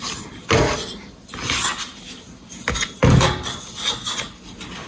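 A few knocks and rubbing sounds from an Antminer hash board being picked up and handled on a table, with the loudest knock about three seconds in.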